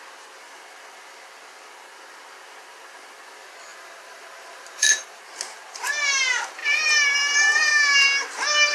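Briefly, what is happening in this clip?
Cats meowing over and over, many short rising-and-falling meows from more than one cat begging to be fed while wet cat food is spooned into a bowl.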